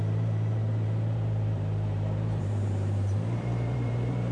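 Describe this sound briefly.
A farm machine's engine running steadily, its pitch dropping and coming back up a few times as the revs change under changing load.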